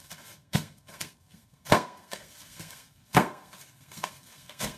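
Toy snap poppers (bang snaps) cracking on the floor: four sharp pops about a second apart, the second the loudest, with fainter snaps in between.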